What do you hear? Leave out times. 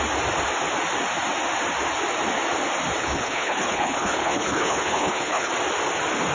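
Man-made rock waterfall, several falls pouring into a pond: a steady rush of falling and splashing water.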